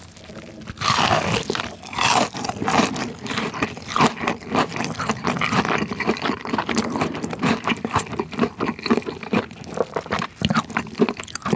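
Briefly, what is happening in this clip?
Close-miked bites into a large breaded fried chicken cutlet (Lotteria Jipai) with a very crispy crust.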